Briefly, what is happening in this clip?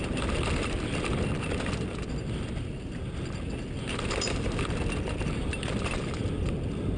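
Mountain bike riding fast along a dirt singletrack: wind rushing over the microphone and tyres rumbling on the dirt, with the bike rattling and clanking over bumps now and then.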